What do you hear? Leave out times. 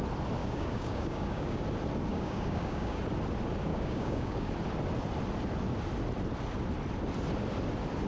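Steady road and wind noise from a moving car: an unbroken low rumble with wind on the microphone.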